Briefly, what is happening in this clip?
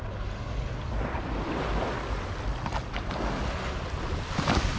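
Small waves washing onto a sandy shore.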